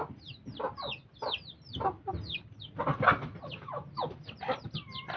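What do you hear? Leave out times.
Chickens in a coop with a red junglefowl rooster, clucking and calling in short, quick notes throughout.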